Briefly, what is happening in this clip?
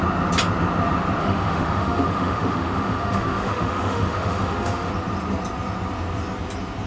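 Comeng A-class tram running along street track.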